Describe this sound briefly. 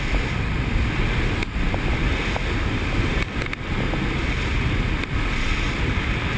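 Loud, steady rush of wind over the camera microphone in skydiving freefall.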